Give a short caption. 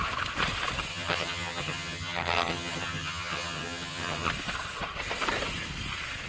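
Mountain bike riding a dirt downhill trail: wind buffeting the camera microphone, with the tyres rolling over the ground and the bike rattling and clicking over bumps.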